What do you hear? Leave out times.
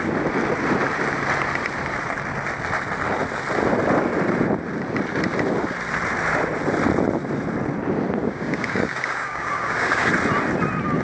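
Skis sliding and scraping over packed snow on a downhill run, mixed with wind buffeting the microphone: a steady, loud rushing noise.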